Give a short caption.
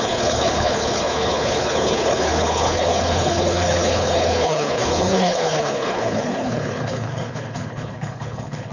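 Yamaha TZM 150's two-stroke single-cylinder engine idling.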